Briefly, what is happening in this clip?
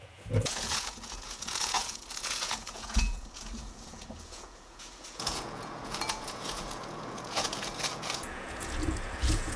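Kitchen knife chopping softened kabocha squash on a plastic cutting board.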